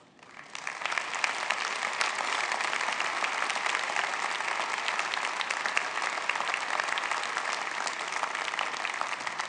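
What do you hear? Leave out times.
Audience applauding.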